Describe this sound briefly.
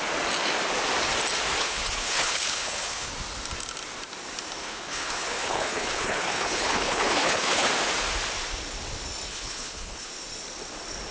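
Ocean surf breaking and washing up a sandy beach.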